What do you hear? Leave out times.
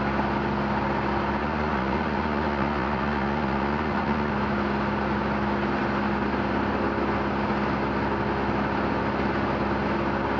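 Light single-engine propeller aircraft's engine and propeller droning steadily in flight, heard from inside the cockpit. The pitch holds constant throughout, with no change in power.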